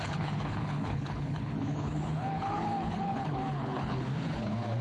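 Two heavy diesel semi trucks hauling loaded trailers of about 70,000 lb, accelerating side by side at full throttle in a drag race. Their engines make a loud, steady, low drone.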